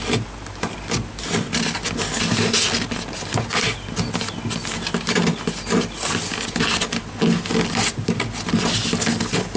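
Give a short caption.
A sheet of origami paper being folded by hand on a tabletop: irregular rustling and crinkling as the paper is turned, with scraping as creases are pressed flat with the fingers.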